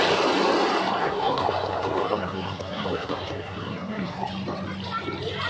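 Wave-pool wave surging across the shallow end. A loud rush of water at the start fades within about a second into quieter sloshing and trickling as the wave washes out.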